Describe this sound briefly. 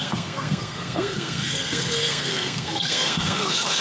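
A high-speed electric remote-control car running hard over grass.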